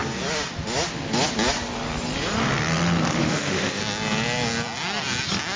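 Motocross dirt bike engines revving on the track, several overlapping, their pitch rising and falling with throttle and gear changes.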